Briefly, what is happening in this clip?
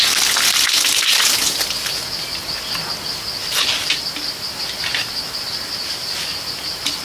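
Insects droning steadily at a high pitch.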